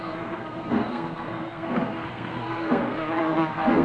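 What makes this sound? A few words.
fly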